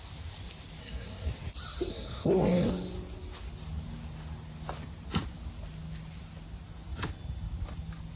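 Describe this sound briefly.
Split firewood pieces knocking and clunking as they are set down one by one on a growing woodpile.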